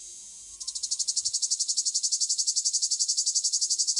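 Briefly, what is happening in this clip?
A male cicada singing.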